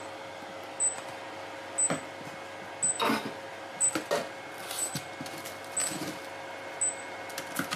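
Kitchen handling sounds: a silicone spatula scraping and knocking as thick cream is scraped from a glass bowl onto a baking tray, with a couple of sharp knocks around the middle, then the crinkle of cling film being pulled over the cream near the end. A steady hum and a faint tick about once a second run underneath.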